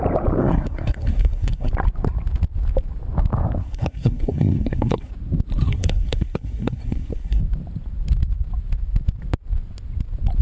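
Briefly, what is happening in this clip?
Underwater sound heard through a submerged action camera's microphone: water rumbling and gurgling around the camera as the swimmer moves, with many sharp clicks.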